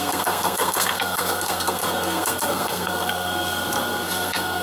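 Axelson lathe chuck clicking and rattling as it is worked by hand with its chuck key to grip a thin nylon part. The clicks come quickly and irregularly for about two and a half seconds, then one sharp click comes near the end, over a steady hum.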